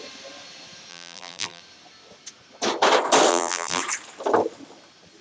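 A shower of ping pong balls falling and bouncing on a hard floor: a dense clatter of sharp, light clicks that starts about two and a half seconds in and thins out over about a second and a half. A single sharp click comes shortly before.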